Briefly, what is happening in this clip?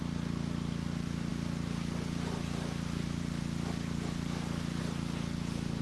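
Pressure washer running steadily: a constant low motor hum under the hiss of the water jet from the wand rinsing down a side-by-side.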